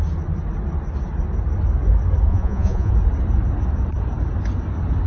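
Propane burner running on high under a stainless steam-table pan, a steady low rumble, with a few faint clicks as ingredients are dropped into the metal pan.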